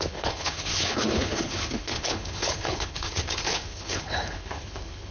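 Irregular clicks, knocks and rustling from someone rummaging through a shelf and handling objects, with a short burst of rustling about a second in.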